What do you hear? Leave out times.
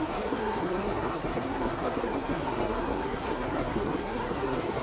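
Interior of a moving R62A New York City Subway car: the steady rumble of the car running through the tunnel.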